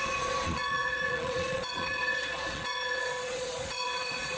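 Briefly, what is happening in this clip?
Norfolk and Western M-class 4-8-0 steam locomotive No. 475 hissing steam steadily as it rolls slowly past, with several steady ringing tones held over the hiss.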